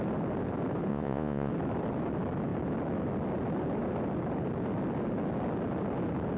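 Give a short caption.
Mooney M20C's four-cylinder Lycoming engine and propeller running steadily in cruise at about 100 mph, mixed with loud wind rush on the microphone.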